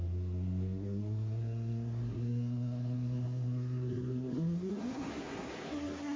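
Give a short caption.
Turbocharged Polaris RZR Pro R four-cylinder engine making a full-throttle pull on a chassis dyno. The engine note climbs gradually.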